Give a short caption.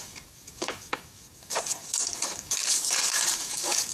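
Hockey card pack wrapper crinkling and rustling as it is handled and opened, after a few light clicks of cards being set down.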